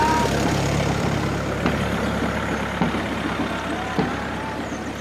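A large vehicle's engine running as a low rumble that slowly fades, with sharp clicks a little over a second apart.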